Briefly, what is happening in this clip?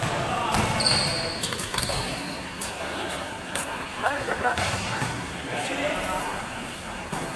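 Basketball game on a hardwood court in a large echoing gym: the ball bouncing and thudding, sneakers giving short high squeaks, and players calling out across the court.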